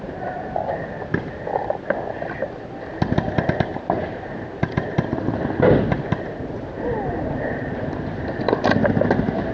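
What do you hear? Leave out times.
Paintball markers firing.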